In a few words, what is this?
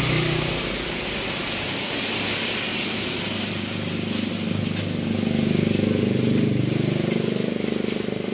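vehicle engine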